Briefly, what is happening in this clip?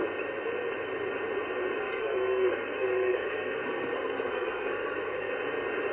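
sBitx transceiver receiving on the 11-metre band: a steady hiss of band noise, cut off above about 3 kHz, with weak, garbled voices fading in and out.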